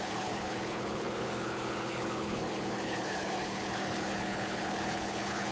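Pickup truck's engine held steadily at high revs, its rear wheels spinning in a burnout amid thick tyre smoke, with a steady rushing noise over the engine.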